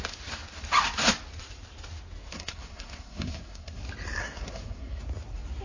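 Cardboard box flaps being handled and pulled open, with short scrapes and rustles of the cardboard, loudest about half a second in.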